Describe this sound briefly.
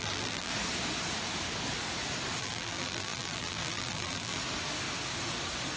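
Adhesive tape slitting and rewinding machine running, a loud, steady rushing hiss as the tape web is wound onto a row of narrow rolls.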